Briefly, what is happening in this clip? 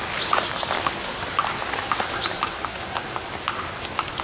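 Hooves of a horse and a donkey clip-clopping on asphalt at a slow walk.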